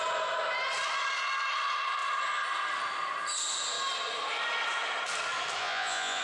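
Girls' voices cheering and calling out in an echoing sports hall during a volleyball rally, loudest in the first half, with a few sharp thuds of the ball being struck.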